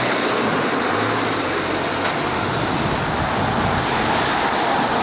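Steady road traffic noise from vehicles running nearby.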